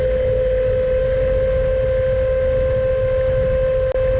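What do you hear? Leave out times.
64mm electric ducted fan on a 4S battery whining steadily, heard from a camera on the model jet with heavy wind rush over the airframe.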